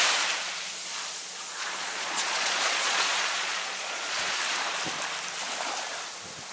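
Small waves washing up onto a sandy beach: a broad wash that is loudest at the start, eases off, then swells twice more.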